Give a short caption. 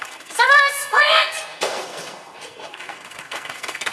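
Knocks and thumps from a dog working a flyball box and jumps.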